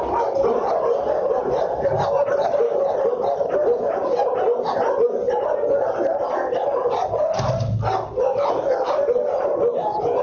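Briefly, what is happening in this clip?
Many dogs barking at once in shelter kennels.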